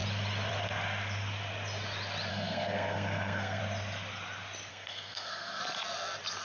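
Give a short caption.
Beechcraft King Air twin turboprop climbing away after takeoff.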